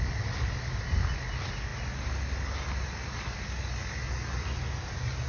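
Outdoor ambience with steady insect chirring, under a constant low rumble on the phone's microphone.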